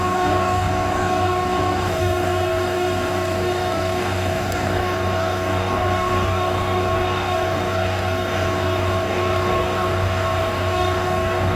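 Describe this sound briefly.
Auto Crane service-truck crane running while its boom is raised: a steady mechanical whine over a low hum from the crane's drive and the truck, unchanging in pitch throughout.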